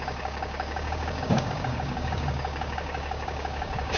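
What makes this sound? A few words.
truck engine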